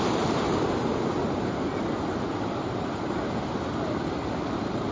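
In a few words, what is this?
surf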